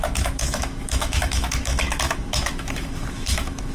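Typing on a computer keyboard: quick runs of sharp key clicks with short pauses, the last couple of keystrokes near the end.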